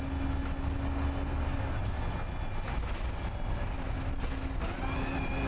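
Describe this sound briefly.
Onboard sound of a VDL SB200 Wright Pulsar 2 single-deck bus under way: the diesel engine's steady drone over road rumble.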